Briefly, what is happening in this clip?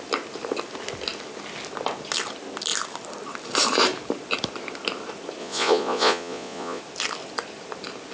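Close-miked eating of chocolate cream cake: soft chewing and wet mouth sounds, broken by irregular sharp smacking clicks.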